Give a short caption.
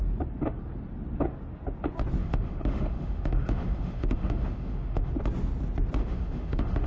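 Aerial fireworks shells bursting in rapid succession in a finale barrage.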